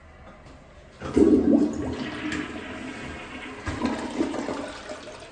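Helvex Drakar toilet flushing: a sudden loud rush of water about a second in, a second surge about four seconds in, then easing off.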